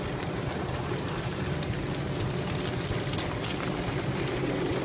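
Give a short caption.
Automatic car wash heard from inside the car's cabin.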